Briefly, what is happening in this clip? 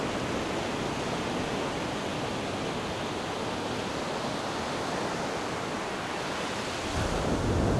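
Black Sea surf: waves breaking and washing up the beach in a continuous hiss, swelling louder with each break.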